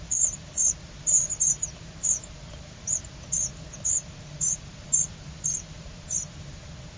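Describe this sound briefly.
Great tit nestlings begging.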